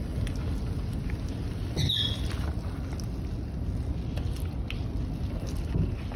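Silicone spatula scraping in a frying pan while cooked okra is moved into a glass baking dish: a short scrape about two seconds in, then a few light knocks near the end.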